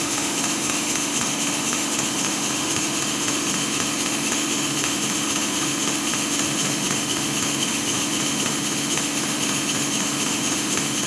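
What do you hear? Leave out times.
Twin-cylinder model marine steam engine running steadily.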